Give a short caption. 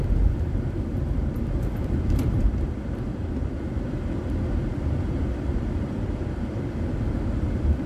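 Steady low rumble of a car's engine and tyres on the road, heard from inside the cabin by a dashboard recorder, with a few brief knocks along the way.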